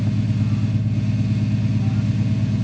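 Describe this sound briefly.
Farm tractor's engine idling steadily with a low, even drone.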